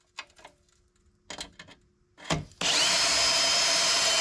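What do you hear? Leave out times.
Power drill turning a spot weld cutter into a spot weld in sheet-steel body panel, cutting it out.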